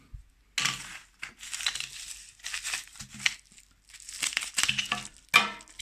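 Plastic coin packaging crinkling and rustling in irregular bursts as it is handled and cut open with scissors, with one sharper crack late on.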